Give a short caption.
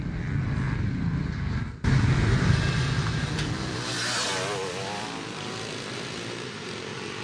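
Twin-shock motocross motorcycles: a low engine rumble.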